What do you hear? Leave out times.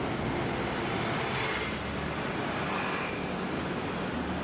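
Street traffic with RATP city buses driving past, their engines running over the hiss of tyres and other cars.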